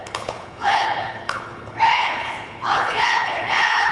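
A group of girls chanting a cheer in unison, one shouted phrase about every second, with a few sharp smacks in between.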